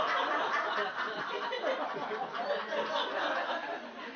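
Comedy club audience laughing. Loud at first, the laughter thins out toward the end.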